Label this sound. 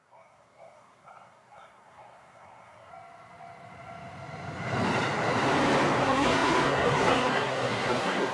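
train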